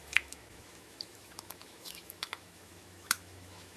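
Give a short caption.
Paper-and-foil wrapper crinkling and tearing as it is peeled off a block of grey clay.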